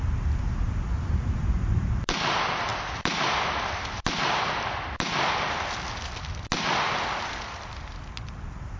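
Five shots from a Taurus PT111 G2 9 mm pistol, about a second apart with a longer pause before the last, each echoing off the woods.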